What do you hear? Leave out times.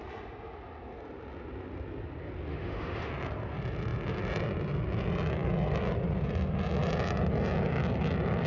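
F-35A Lightning II's single jet engine in a flying display.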